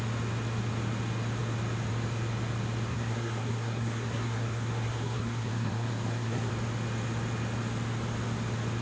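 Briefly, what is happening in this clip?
Twin Otter DHC-6-300 cabin drone from its two turboprop engines and propellers in cruise, a steady low hum over rushing noise.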